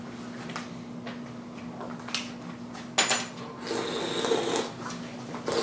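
Wet mouth noises of someone spitting out and slurping a thick mayonnaise mixture. A few sharp knocks come through, the loudest about three seconds in, over a steady low hum.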